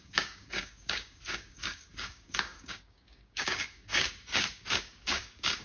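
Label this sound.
fork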